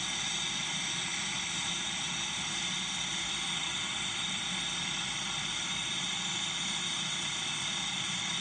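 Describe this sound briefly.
Gas brazing torch burning with a steady rushing hiss as a copper line is brazed onto a refrigerator compressor stub.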